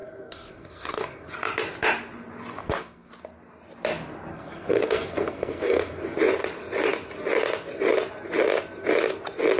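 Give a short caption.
A person biting and chewing hard pieces of chalk.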